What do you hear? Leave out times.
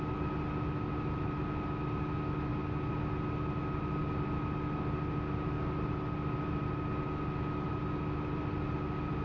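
Bell OH-13 Sioux helicopter's piston engine and main rotor running steadily in flight, heard from inside the cockpit. The noise is constant throughout, with a steady high whine over it.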